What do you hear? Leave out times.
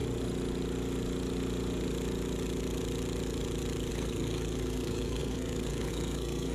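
Craftsman two-stage snow blower's gas engine running steadily under load while it clears deep snow, its auger and chute throwing snow.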